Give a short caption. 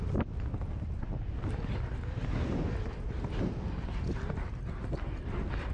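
Hoofbeats of an eventing horse moving at speed over grass on a cross-country course, under heavy wind buffeting on a helmet-mounted camera.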